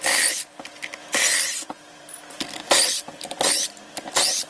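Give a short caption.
DeWalt DCH273 rotary hammer and its small metal chuck parts being handled on a wooden bench: an irregular series of sharp clicks, knocks and light metallic clinks as the tool and rings are picked up and set down.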